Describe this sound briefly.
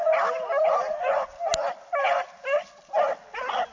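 Pack of rabbit hounds baying on a rabbit's trail.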